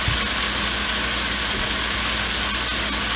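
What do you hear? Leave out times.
Sliced beef flank steak sizzling in a hot nonstick wok, a steady frying hiss as the raw meat sears from red to brown.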